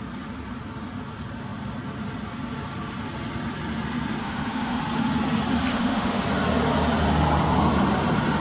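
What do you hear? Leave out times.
Insects droning with a steady high-pitched tone.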